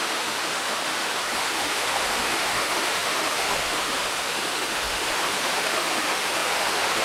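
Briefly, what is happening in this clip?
Steady rush of water from a small waterfall and the stream below it, flowing over rocks.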